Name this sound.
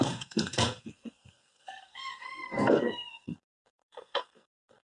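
knocking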